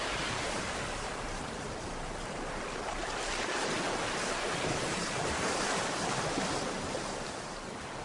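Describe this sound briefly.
Recorded sound of ocean surf from the show's soundtrack.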